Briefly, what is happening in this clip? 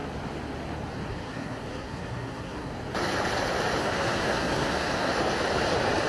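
Stream swollen with muddy floodwater after heavy rain, rushing along its bed with a steady hiss.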